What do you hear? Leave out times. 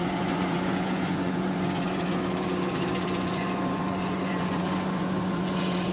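Braud over-the-row olive harvester running steadily at working speed as it straddles the olive hedgerow, a constant engine hum with a noisy rustle and rattle of branches being shaken through the machine.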